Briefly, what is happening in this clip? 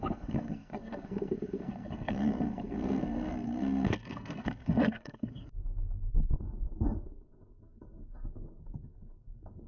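Muffled underwater sound through a GoPro Hero3+ waterproof housing: river current rushing and gurgling, with frequent sharp clicks and knocks.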